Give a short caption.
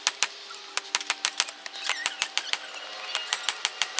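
Hand hammer striking red-hot leaf spring steel on a small steel block anvil, hand forging to draw it out.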